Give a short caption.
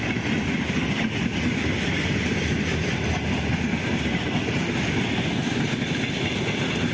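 Freight train of covered hopper wagons rolling past close by.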